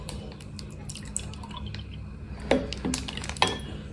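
Juice poured from a plastic bottle into a glass tumbler, a faint continuous splashing as the glass fills, with a few light clicks in the last second and a half.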